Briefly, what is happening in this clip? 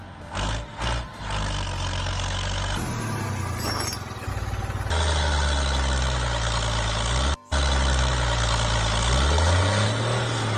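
A motor running with a steady low hum.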